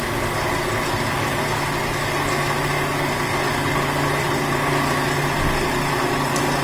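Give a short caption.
VMI Sigma ES250 dough mixer running, a steady even motor hum.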